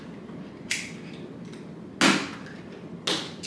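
Doll packaging, plastic and cardboard, giving a few short, sharp clicks and crackles as a doll is worked loose and pulled free: one about half a second in, the loudest just before the middle, and two more close together near the end.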